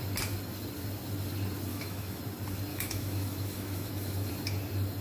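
A steady low mechanical hum, with four light clicks as a wooden rolling pin rolls out the stuffed paratha dough on the counter.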